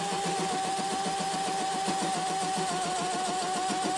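Hand-held cordless drill running steadily, turning a 7/8-inch line boring bar as its tool bit cuts, with a whine that wavers slightly over a rapid rhythmic chatter. The chatter comes from the shaky hand-drill setup: the bar is bouncing and cannot be held steady in the cut.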